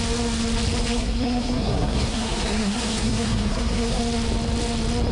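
3DR Solo quadcopter's motors and propellers droning at a steady pitch, heard close up from the GoPro on the drone, over a rush of wind and prop wash. The pitch dips briefly about two and a half seconds in.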